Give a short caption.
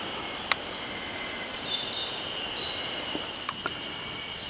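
Mountain forest ambience: a steady high insect drone.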